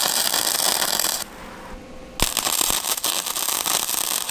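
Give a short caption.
Wire-feed (MIG) welding arc crackling and sizzling on steel tube.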